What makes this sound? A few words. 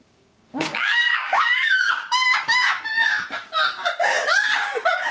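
screaming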